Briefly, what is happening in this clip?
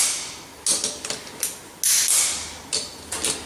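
Ratchet-head torque wrench clicking as it tightens camshaft-area bolts on a Subaru cylinder head. The sound comes in short runs of quick ratchet clicks, stroke after stroke.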